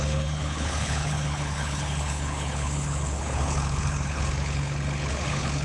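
Vintage Oliver and John Deere farm tractor engines running as the tractors drive past one after another, a steady engine drone with a low hum. It cuts off suddenly near the end.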